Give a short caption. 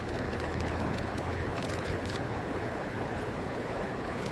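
Steady hiss of a canister gas camp stove burner under a mess tin of water at the boil.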